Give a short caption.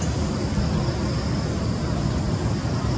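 Steady low rumble of distant road traffic, with a faint even hiss above it.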